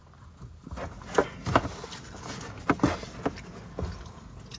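Handling of a cardboard shoebox and the sneakers taken out of it: a handful of short sharp knocks and rustles, starting about a second in.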